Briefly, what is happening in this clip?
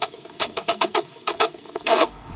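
Plastic pry tool working under a phone battery to lift it off its adhesive: faint runs of quick small clicks and crackles.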